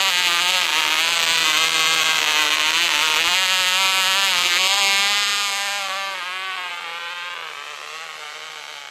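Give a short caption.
Vintage OK Cub .049 glow engine running flat out, a loud high-pitched buzz that wavers in pitch.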